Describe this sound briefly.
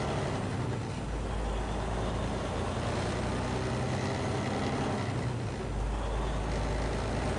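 Semi truck's diesel engine heard inside the cab, pulling up through the gears as the truck gets under way.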